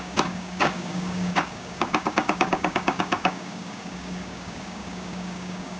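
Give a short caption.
Kitchen knife rapidly slicing a potato on a cutting board.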